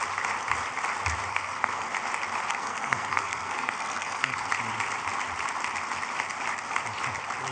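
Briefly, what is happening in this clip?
Applause from a large audience, beginning abruptly and holding steady as a dense, even clapping.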